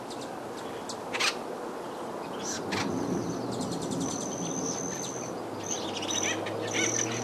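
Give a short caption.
Wild birds chirping and calling in short, scattered notes over a light outdoor background.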